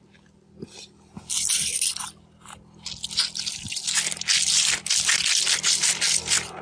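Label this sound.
stress ball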